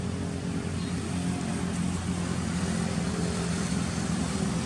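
Steady low drone of an engine running, over a noisy outdoor background.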